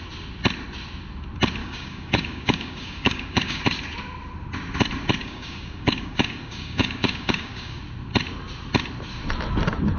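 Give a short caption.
Novritsch SSP18 airsoft pistol, converted to run on high-pressure air, firing single shots in quick, irregular succession.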